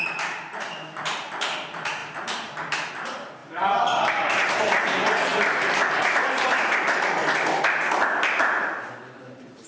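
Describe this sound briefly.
Two table tennis rallies.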